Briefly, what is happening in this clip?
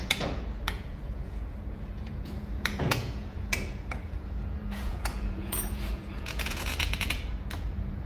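Scattered metal clicks and knocks from a Yamaha MT-07 front fork tube being handled and slid up into the triple clamps.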